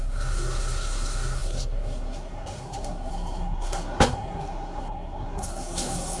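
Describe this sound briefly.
Water running from a bathroom tap in two spells.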